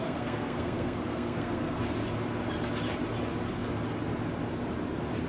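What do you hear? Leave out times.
A steady machine hum with an even rush of noise behind it, unchanging throughout.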